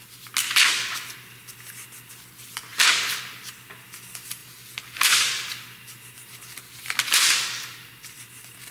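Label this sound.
page turning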